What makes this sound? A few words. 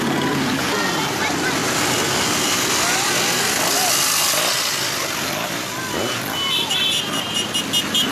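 motorcycle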